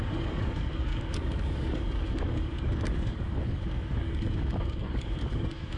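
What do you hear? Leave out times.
Steady wind rumble on the microphone while riding along a road.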